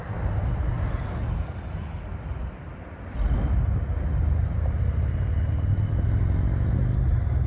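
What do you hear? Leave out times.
2001 Kenworth T800 day cab truck's diesel engine running as the truck moves.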